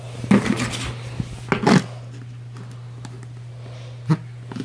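Handling of keypad cell phones on a wooden floor: scattered clicks, taps and knocks as buttons are pressed and the phones are moved, the loudest knocks about two seconds in. A faint steady low hum runs underneath.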